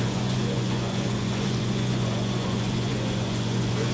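Steady low hum with a hiss of moving water over it, typical of marine aquarium pumps and filtration running.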